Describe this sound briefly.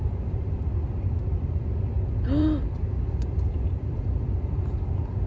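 Low, steady rumble of a car running, heard inside the cabin.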